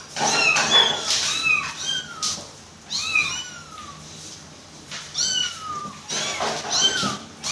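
Kitten meowing over and over: short, high-pitched calls that rise and fall, about a dozen of them, with a brief lull partway through.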